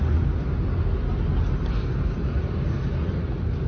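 Steady low rumble of a moving car: engine and road noise.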